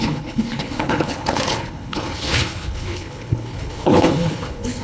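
Scattered rustling and handling noises, with a sudden thump about four seconds in.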